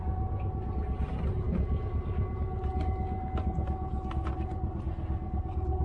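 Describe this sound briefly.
A small fishing boat's engine running steadily, a low pulsing rumble with a steady hum over it, and a few light knocks and clicks from handling things aboard.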